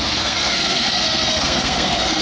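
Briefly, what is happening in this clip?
A homemade circular sawmill running steadily while its blade rips a mahogany log lengthwise.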